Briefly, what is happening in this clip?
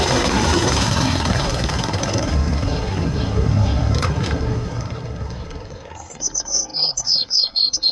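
A car drives past.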